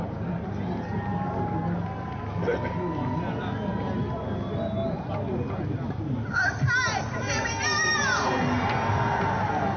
Parliament Square, London, UK - March Against Racism
England, United Kingdom